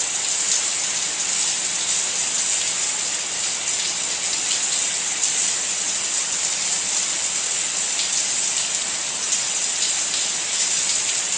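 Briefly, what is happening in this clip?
Steady rain falling, a continuous even hiss that stays at the same level throughout.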